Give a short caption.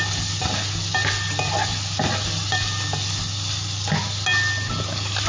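Shrimp sizzling as they fry in garlic butter in a pan, with a utensil clicking and scraping against the pan as they are stirred.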